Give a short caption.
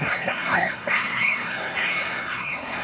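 Flock of gulls calling: many short, overlapping cries that rise and fall in pitch.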